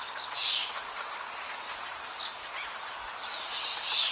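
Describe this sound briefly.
Birds chirping.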